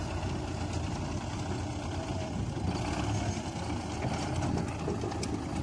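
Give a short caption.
Belarus MTZ-50 tractor's four-cylinder diesel engine running steadily while its front loader works.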